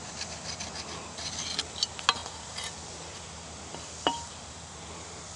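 A few faint clicks and light metallic clinks of a square and marking tools being handled against a wooden post while squaring off a cut line. The sharpest click comes a little past two seconds in, and a last one with a brief ring comes near four seconds.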